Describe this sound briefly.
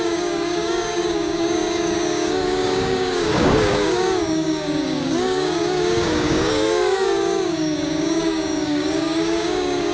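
An FPV racing quadcopter's electric motors and propellers whining, the pitch rising and falling constantly with the throttle, heard from the craft's own onboard camera. A few short rushes of noise cut across it.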